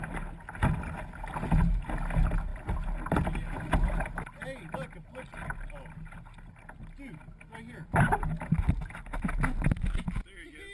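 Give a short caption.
Water splashing and sloshing over a paddled kayak's bow and against the camera's waterproof housing, heard muffled, in uneven surges with a heavy low rumble.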